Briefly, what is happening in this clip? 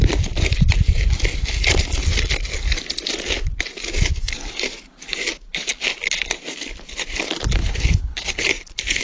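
Gritty scraping and crunching of dry, sandy soil being dug and raked through by hand while a metal target is pinpointed, with a low rumble that comes and goes.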